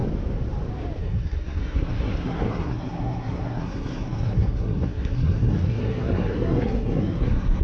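Wind buffeting the microphone of a snowboarder's action camera, with the snowboard's edges scraping and hissing over hard-packed snow as it carves turns downhill.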